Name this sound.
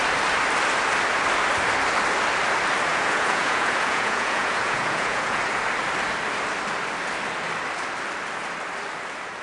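applause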